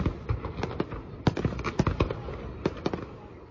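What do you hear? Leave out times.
Fireworks display in full barrage: aerial shells bursting one after another, many sharp bangs and pops with no break.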